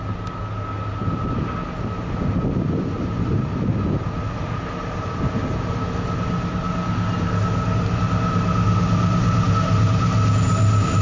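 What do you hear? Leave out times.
A diesel freight train approaches sounding its horn in a long, steady blast, the locomotive's engine throb growing louder as it nears.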